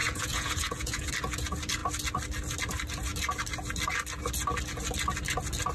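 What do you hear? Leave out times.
Wooden pestle pounding and a spoon tossing green papaya salad in a clay mortar.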